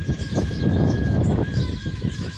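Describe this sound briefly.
Outdoor ambience of small birds chirping repeatedly, over a loud, uneven low rumble on the microphone that swells and fades.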